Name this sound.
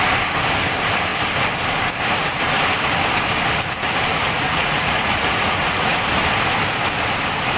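rain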